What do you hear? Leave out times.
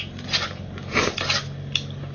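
Fingers scraping and tapping rice across a stainless steel plate.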